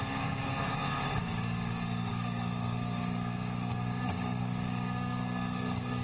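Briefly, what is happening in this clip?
A Mini Miglia race car's A-series four-cylinder engine, heard from inside the cockpit, running hard at racing speed. The revs climb and drop several times as the car is shifted through the gears, over a constant road and wind noise.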